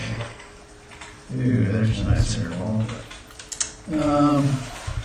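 Plastic case of an Apple Extended Keyboard II clicking and rattling as its halves are handled and pulled apart, with a sharp click about three and a half seconds in.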